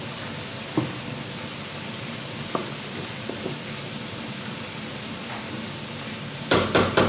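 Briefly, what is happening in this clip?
Hand pepper mill being twisted to grind black pepper into a stew.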